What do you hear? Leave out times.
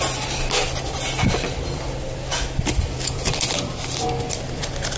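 Coloured pencil scratching across paper in short stretches of shading, with a few soft knocks.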